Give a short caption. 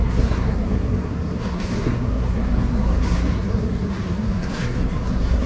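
Steady low mechanical hum and rumble.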